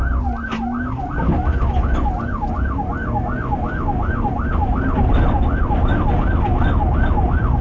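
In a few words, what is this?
police siren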